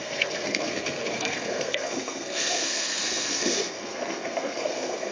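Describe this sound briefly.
Scuba regulator breathing heard underwater through a camera housing.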